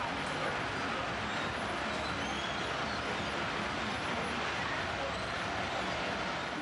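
Fairground crowd ambience: a steady, loud mechanical rumble with many voices mixed in.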